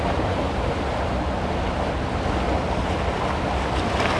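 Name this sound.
waves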